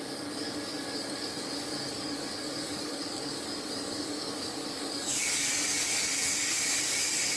La Friche - Exterieur / Tentative - Ventilateur stradis Friche Orgeval, 51100 Reims, France
Le ventilateur Stradis